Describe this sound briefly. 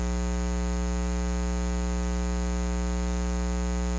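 Steady electrical mains hum with a ladder of overtones, strongest in the low bass, unchanging throughout; no speech or other sound is heard over it.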